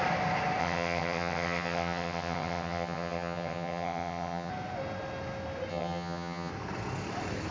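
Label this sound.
train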